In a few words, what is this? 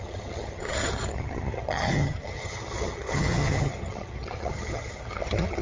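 wind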